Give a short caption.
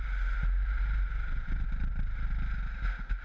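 Sandboard sliding fast over rippled sand while being towed: a loud, continuous rushing and rumbling of the board on the sand, mixed with wind buffeting the board-mounted microphone.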